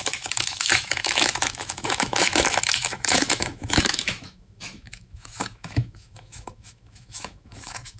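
A foil Pokémon booster pack torn open by hand, its wrapper crackling and crinkling densely through the first half; after that, a few light clicks and rustles as the cards are pulled out and handled.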